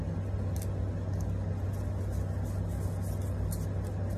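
Steady low hum with a few faint, soft ticks of Pokémon trading cards being handled and slid through the hands.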